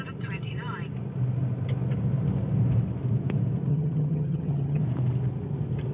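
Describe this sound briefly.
Steady low drone of a car's engine and tyres, heard from inside the cabin while driving on a wet road.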